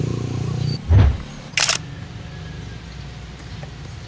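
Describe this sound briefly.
Handling noise from a head cover and full-face motorcycle helmet being pulled on and adjusted. There is a steady low rubbing rumble.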